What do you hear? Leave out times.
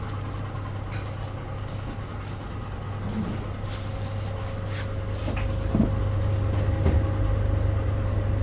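Shrink-wrap packaging machine running: a steady low hum with a faint whine from its heat tunnel and roller conveyor.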